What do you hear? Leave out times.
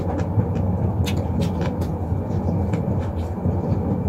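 Crispy fried food being chewed and picked apart by hand: the burnt fried chicken and fried amaranth leaves. Scattered sharp crackles and crunches come at an irregular rate over a low steady background hum.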